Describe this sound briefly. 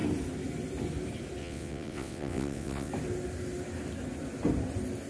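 Steady electrical hum and hiss from a red Meitetsu electric train's onboard equipment, with a few soft knocks.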